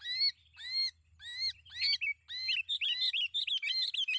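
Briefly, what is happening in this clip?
Sooty-headed bulbul held in the hand giving distress calls.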